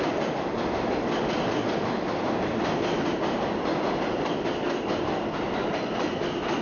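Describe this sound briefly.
An R160 subway train pulling into the station past the platform: a loud, continuous rumble with wheel clatter over the rails.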